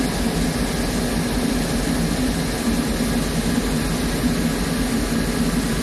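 Diesel locomotive engine idling, heard from inside the cab as a steady low drone.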